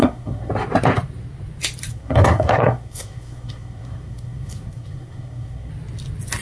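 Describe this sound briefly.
Crisp paper and tape handling as double-sided tape is applied to a shaker card.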